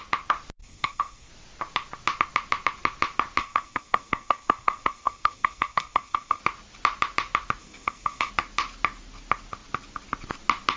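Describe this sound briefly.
Paper dragon puppet worked right at a microphone. First come crinkling paper rustles.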